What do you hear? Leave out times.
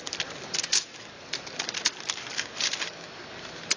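A sheet of 3M DI-NOC carbon-fibre vinyl film being crumpled and wrinkled by hand: irregular crinkling crackles.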